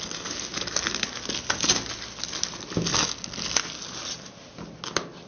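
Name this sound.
plastic wrap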